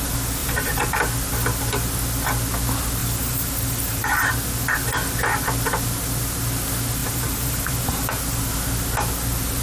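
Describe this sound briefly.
Irregular clicks and clinks of hand tools and small metal hardware being handled, a few sharp knocks among lighter taps, over a steady low hum.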